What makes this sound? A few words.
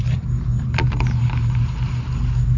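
fishing reel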